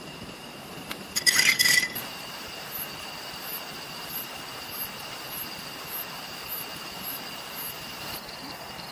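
A brief run of clinks from tableware on a camp table, about one and a half seconds in. Behind it, night insects keep up a steady high drone, and from about three seconds in a chirp repeats roughly every two-thirds of a second.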